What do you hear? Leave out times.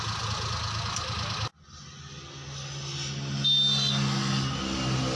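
Tata Vista diesel engine running.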